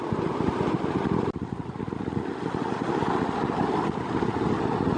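Wind buffeting the microphone: an uneven, gusty rumble with no speech. The background changes abruptly about one and a half seconds in.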